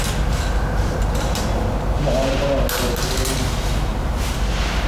Berlin Bürknerstr., backyard window - workers, chain saw
workers cutting branches from a tree
(Sony PCM D50)